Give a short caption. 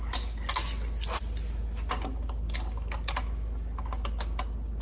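Scattered sharp metal clicks and clinks as a steel gear puller's jaws and screw are fitted around the crankshaft gear on an engine block, over a steady low hum.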